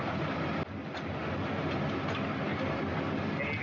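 Steady rushing hum of an airliner cabin's ventilation and aircraft systems while the plane sits parked, with voices faintly over it. The noise dips briefly about a second in.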